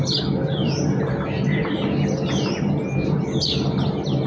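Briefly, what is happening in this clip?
Wild birds chirping and twittering outside.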